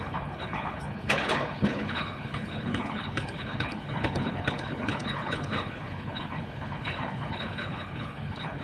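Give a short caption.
Kobelco hydraulic excavator's diesel engine running steadily under load while it digs and swings.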